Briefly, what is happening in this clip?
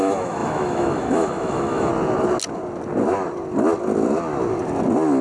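Off-road motorcycle engine being ridden hard, its pitch rising and falling constantly as the throttle is worked and released, with a few sharp knocks and clatters from the bike over rough ground.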